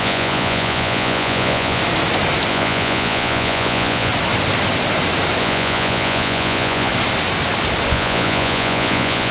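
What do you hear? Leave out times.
Heavy rain pouring down on a street in a steady, even hiss, with no break or change in level.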